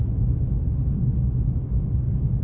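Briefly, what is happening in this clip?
Steady low rumble of a McDonnell Douglas MD-88 airliner's rear-mounted Pratt & Whitney JT8D engines and rushing air, with faint scattered ticks over it.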